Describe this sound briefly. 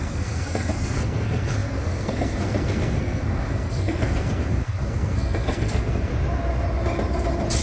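Union Pacific double-stack intermodal train's well cars rolling past close by: a steady, loud rumble of steel wheels on rail with repeated clicks and knocks, and a few brief high wheel squeals.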